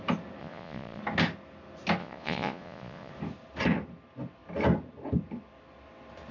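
A series of sharp knocks and clunks, about eight over five seconds, the loudest two near the middle, like hard objects or a locker door being handled.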